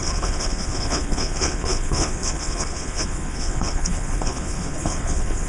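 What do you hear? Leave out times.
Ink pen scratching on paper in many short, quick strokes while a drawing is inked, over a low steady hum.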